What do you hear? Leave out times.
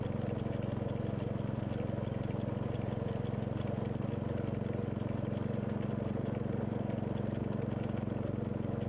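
Small petrol engine of a miniature railway locomotive running steadily under way, an unbroken engine drone with no change in pitch.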